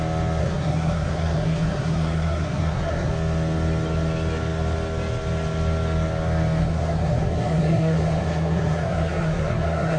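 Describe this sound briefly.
Motorboat engine running steadily at cruising speed, heard from on board as an even drone over the rush of the water.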